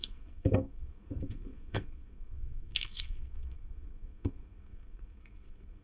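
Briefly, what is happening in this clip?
Handling noise from the plastic front frame of a PocketBook 614 e-reader being moved and turned on a rubber work mat: scattered sharp clicks and taps.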